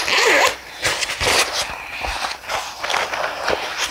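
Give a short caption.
Zipper on a thin-fabric backpack cooler being pulled in a series of short scratchy runs, with the fabric rustling as the bag is handled between them.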